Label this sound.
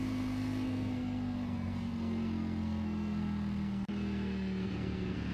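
motorcycle engine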